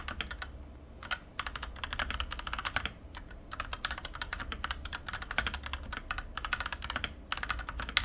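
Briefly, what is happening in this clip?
Fast, continuous typing on a Fantech MAXFIT61 mechanical keyboard with Outemu red switches and stock keycaps: dense key clicks and bottom-outs, first on the unmodified board.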